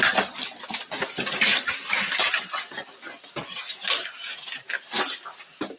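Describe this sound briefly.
Cardboard boxes and their packaged contents being unpacked by hand: irregular rustling, crinkling and light clattering.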